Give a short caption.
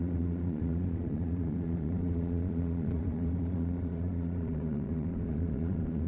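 Three Triumph air-cooled parallel-twin motorcycles idle together with a steady, loud exhaust note: a Bonneville and a Thruxton 900 on sports pipes, and a Scrambler with an Arrow 3-into-1 exhaust that is drowned out by the other two.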